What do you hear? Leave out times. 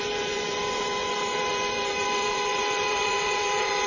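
Many vehicle horns honking at once in a long, overlapping, steady blare, drivers sounding their horns together in a mass honking protest.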